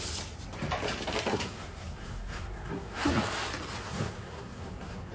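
Paper gift bag and cardboard packaging rustling and crinkling as gifts are unwrapped by hand. A sharp tap comes just after the start, and a duller knock about three and a half seconds in.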